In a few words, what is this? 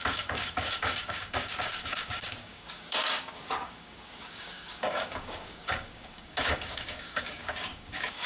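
drill chuck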